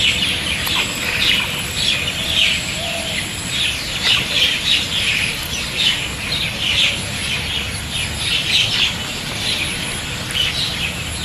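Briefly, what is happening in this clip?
Many small birds chirping continuously in quick short calls.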